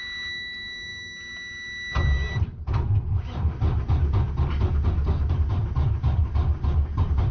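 Detroit Diesel DD15 inline-six diesel in a 2011 Freightliner Coronado starting up about two seconds in, then running with a fast, even beat. This is its first start after a turbo replacement, heard from inside the cab. Before it catches, a steady dash warning buzzer sounds, and it cuts out just after the engine starts.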